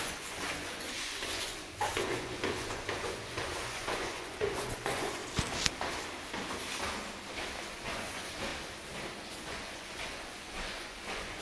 Ascolto il tuo cuore, città. I listen to your heart, city. Several chapters **SCROLL DOWN FOR ALL RECORDINGS** - It’s five o’clock with bells on Monday in the time of COVID19
"It’s five o’clock with bells on Monday in the time of COVID19" Soundwalk
Chapter XXXV of Ascolto il tuo cuore, città. I listen to your heart, city
Monday April 6th 2020. San Salvario district Turin, walking to Corso Vittorio Emanuele II and back, twentyseven days after emergency disposition due to the epidemic of COVID19.
Start at 4:50 p.m. end at 5:10p.m. duration of recording 19'10''
The entire path is associated with a synchronized GPS track recorded in the (kmz, kml, gpx) files downloadable here:
Piemonte, Italia, April 2020